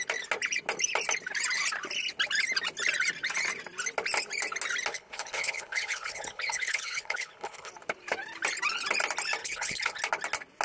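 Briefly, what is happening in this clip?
Fast-forwarded kitchen prep: a dense, irregular clatter of knives chopping chicken on cutting boards, mixed with high-pitched, sped-up squeaky chatter.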